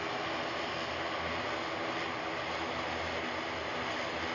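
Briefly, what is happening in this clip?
Swiftair ATR 72-500 turboprop on approach, its Pratt & Whitney PW127 engines and propellers giving a steady hum with several held propeller tones. It grows gradually louder as the aircraft comes closer.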